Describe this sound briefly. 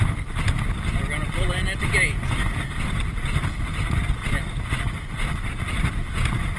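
Wind buffeting a chest-mounted action-camera microphone on a rider galloping a racehorse, a steady rough rumble with the horse's galloping hoofbeats on the dirt track muffled within it.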